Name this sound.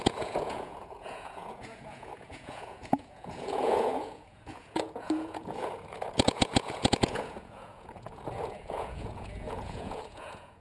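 paintball marker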